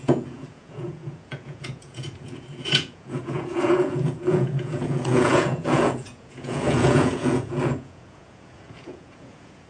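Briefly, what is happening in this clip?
Small metal parts of a model steam traction engine being fitted and turned by hand: scattered clicks and metal rubbing.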